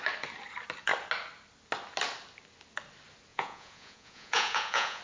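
Metal teaspoon clinking against the inside of a ceramic mug as a frothy drink is stirred: irregular light clinks, with three louder ones in quick succession near the end.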